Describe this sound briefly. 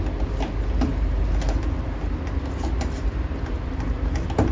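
Irregular light clicks and knocks of a utensil working against cookware during choux pastry making, over a steady low hum.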